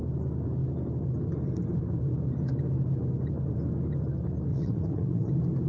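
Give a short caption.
Car interior while driving: steady low engine and road rumble.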